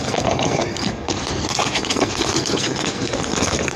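Rustling and crinkling of a yellow padded paper mailer being handled, with many quick irregular crackles and taps.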